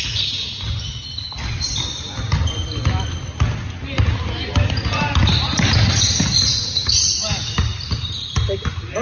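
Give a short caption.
Basketball game on a hardwood gym floor: a ball dribbling, short high squeaks of sneakers, and the voices of players and onlookers.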